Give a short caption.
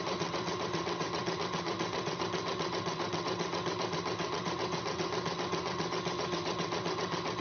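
CNY E900 computerized embroidery machine stitching a design, its needle running in a fast, even rhythm over a steady motor hum.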